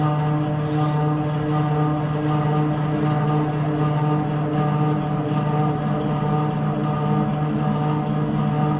mountain top tower guide wires
São Pedro do Sul, Portugal, 27 June 2008